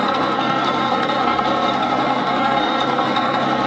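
Semi truck's diesel engine idling steadily, heard from under the truck.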